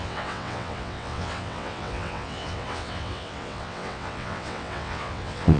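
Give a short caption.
Outdoor ambience: a steady hiss with birds chirping over and over, and scattered faint clicks.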